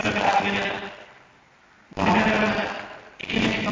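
A man's voice speaking through a public-address system in a reverberant hall, in two phrases with a pause of about a second between them.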